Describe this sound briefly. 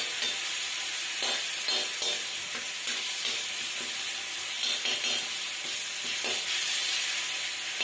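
Chopped onion and garlic sizzling steadily in hot oil in a kadhai, stirred with a spatula that scrapes the pan now and then.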